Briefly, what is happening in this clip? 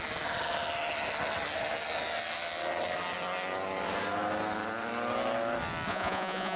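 Historic road-racing motorcycles passing one after another, several at once at times, their engine notes rising and falling as they accelerate through the bend.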